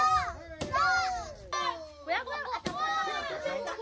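Children shouting and chanting in a string of loud, rising-and-falling calls. A few sharp knocks of a wooden stick striking a piñata come through: one at the start, one just under a second in, and one near three seconds.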